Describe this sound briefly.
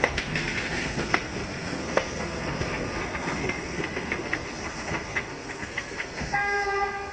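Passenger coaches rolling past close by, wheels clicking over rail joints, the noise fading as the train pulls away.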